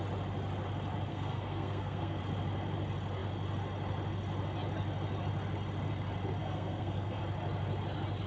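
Steady rumble of a passenger train coach in motion, heard from inside, with a constant low hum underneath.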